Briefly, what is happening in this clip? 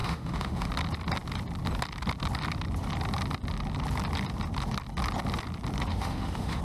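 Car interior and road noise while driving: a steady rush of engine, tyre and wind noise.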